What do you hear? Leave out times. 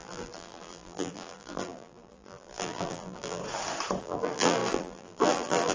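Inflated latex balloons squeaking and rubbing against each other in irregular bursts as they are twisted and tied together into a cluster.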